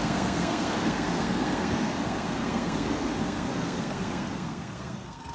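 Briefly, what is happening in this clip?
JCB 3CX backhoe loader's diesel engine running hard as the front loader works, its pitch rising and falling with the load, with three short lulls.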